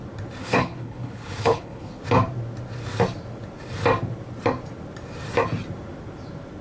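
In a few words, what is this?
knife chopping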